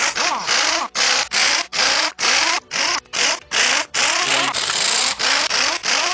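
Pneumatic impact wrench running in short bursts, about two to three a second, each with a whine that rises and falls, spinning the loosened head bolts out of a 6.5L diesel V8's cylinder head.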